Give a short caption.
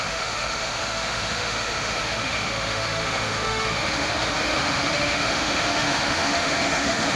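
Massey Ferguson 385 tractor's diesel engine running steadily as it pulls a rotavator through the soil, growing gradually louder as the tractor approaches and passes close by.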